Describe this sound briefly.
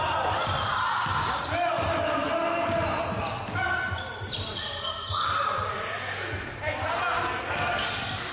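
A basketball bouncing on a hardwood gym floor during play, with players' indistinct voices calling out, all carried on the reverberation of a large gymnasium.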